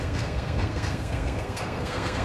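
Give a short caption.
Freight train's boxcars rolling past on the track.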